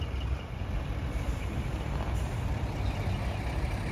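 Heavy diesel truck engines running steadily at low speed as trucks roll past slowly; a large Hino flatbed truck's engine is close by toward the end.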